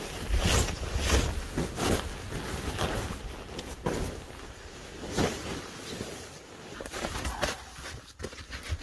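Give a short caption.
Rustling and swishing of a nylon bivy bag and sleeping bag being handled and shaken out, in irregular strokes, with crunching steps in snow.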